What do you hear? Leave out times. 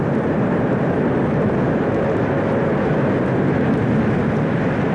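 Ocean surf breaking on a beach.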